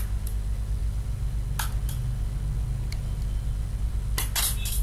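Knife blade prying at the seam of a plastic laptop battery case: scattered sharp clicks and scrapes of the blade on plastic, with a quick cluster of louder scrapes and snaps near the end as the case starts to come apart.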